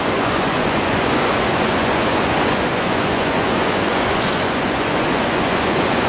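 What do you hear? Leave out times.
A fast-flowing river rushing steadily.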